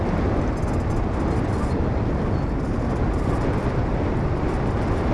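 Steady rush and rumble of wind buffeting the microphone of a camera on a moving e-bike.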